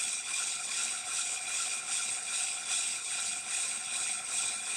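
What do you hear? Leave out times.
Ammco brake lathe turning a brake drum while the cutting bit machines its braking surface.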